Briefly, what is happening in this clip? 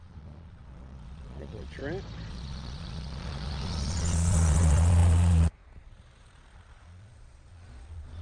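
Light bush plane's piston engine and propeller, growing louder as the plane taxis in close, with the propeller's whine climbing near its loudest.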